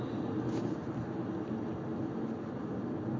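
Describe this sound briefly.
Steady road noise of a moving car heard from inside.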